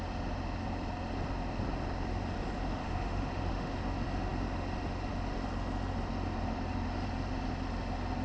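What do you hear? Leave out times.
BMW R1200GS Adventure's boxer-twin engine running steadily at a cruising speed of about 30 mph, heard from on the bike with a constant low rumble of wind and road noise. No revving, gear changes or sudden events.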